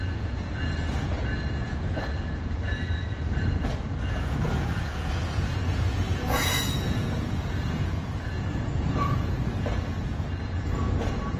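Amtrak Pacific Surfliner bi-level passenger cars rolling slowly past as the train pulls out, a steady low rumble with faint high wheel squeal. There is one sharp knock about six and a half seconds in.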